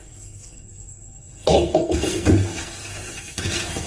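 Metal cookware clattering as fried makhana (fox nuts) are tipped from a wok into a tall steel pot of poha chivda. About one and a half seconds in comes a sudden loud clang of metal on metal, then a few lighter knocks and the dry rustle of the snack mix being worked.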